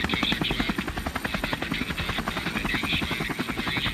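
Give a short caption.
DJI Mavic Air 2 quadcopter's propellers whining and buzzing.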